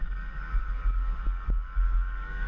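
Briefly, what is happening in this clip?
Dirt bike engine running and revving up and down with the throttle as the bike rides over rough grass, with heavy wind rumble on the helmet-mounted microphone and a few brief knocks from bumps.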